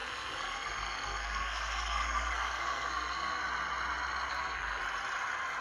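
Scale radio-controlled model truck running steadily, a constant whirring motor sound with a low rumble under it.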